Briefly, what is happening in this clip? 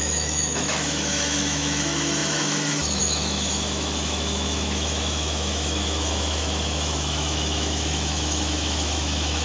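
Passenger train coaches rolling past close by as the train pulls into the station, a steady loud rumble of wheels on rail with a low hum.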